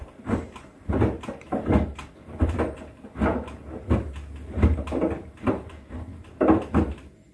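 Bosch front-loading washing machine tumbling a wet white rug: the heavy load thuds and water sloshes in the turning drum about twice a second. The tumbling stops about seven seconds in as the drum pauses, leaving a faint steady hum.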